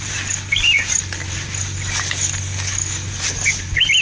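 Outdoor background: a steady low hum with a few short, high chirps, one about a second in and more near the end.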